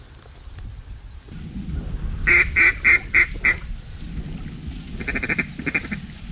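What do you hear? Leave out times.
Mallard duck call blown in repeated strings of quick quacks, string after string, to draw circling mallards in to the decoys.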